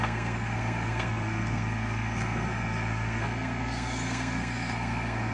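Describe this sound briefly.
JCB 3DX backhoe loader's diesel engine running steadily while the backhoe arm digs soil, with a few faint knocks.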